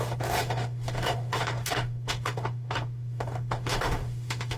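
Flathead screwdriver prying the plastic clips of a Canon PIXMA TS5120 printer's housing: a run of irregular sharp plastic clicks and snaps, with a steady low hum beneath.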